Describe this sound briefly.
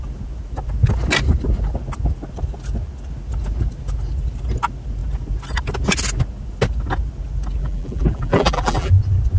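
Scattered small clicks, taps and scrapes of a circuit board, wires and a soldering iron being handled on a workbench.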